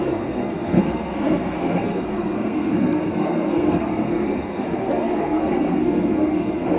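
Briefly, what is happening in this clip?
Train running along the track: a steady rumble of wheels on rail with a few faint clicks.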